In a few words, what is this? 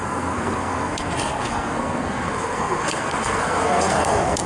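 camera handling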